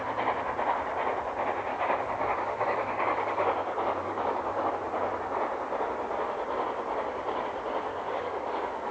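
Steam locomotive working a train, a steady dense rush of exhaust and running noise.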